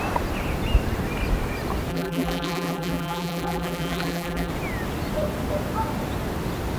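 Songbirds calling faintly, with short scattered chirps and whistles over a quiet open-air background.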